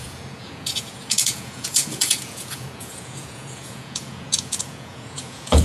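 Small sharp clicks and taps of carbon-fibre frame plates, an arm and steel screws being handled and fitted together, with a dull knock near the end, the loudest sound, followed by a quick run of clicks.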